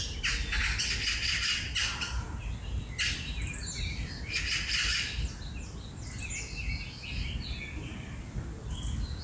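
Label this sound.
bird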